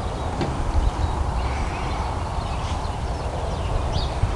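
Short, scattered bird chirps over a steady low rumble of wind on the microphone.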